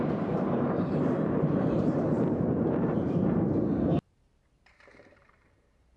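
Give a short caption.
A loud explosion.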